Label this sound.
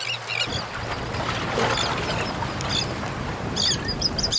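seabird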